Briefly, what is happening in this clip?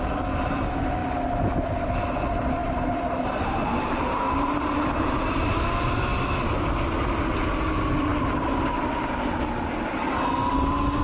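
Sur Ron X electric dirt bike riding up a dirt trail.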